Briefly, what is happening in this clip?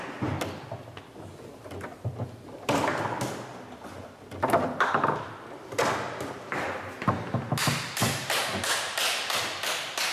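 Foosball played hard on a Leonhart table: the ball knocks against the plastic men and the walls, and the rods thud against the table sides, in irregular hits.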